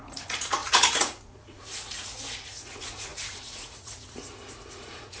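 A couple of knocks of a small jar and dish, then water poured out in a steady light trickle: the brush's soaking water being tipped onto the shaving soap.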